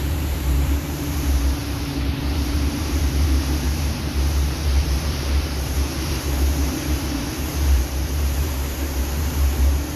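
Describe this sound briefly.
A tour boat under way: its engine drone as a steady low rumble, with an even rushing hiss over it and a faint hum that comes and goes.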